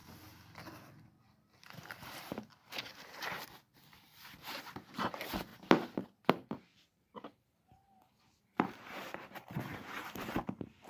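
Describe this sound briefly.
Clear plastic packing tape being cut with a blade and peeled off a cardboard parcel: scraping, crinkling and tearing in irregular bursts.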